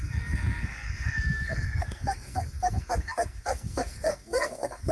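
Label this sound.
rooster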